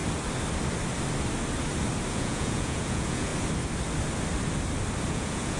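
Steady rush of fast, turbulent creek water: an even, loud hiss with no break and a restless low rumble underneath.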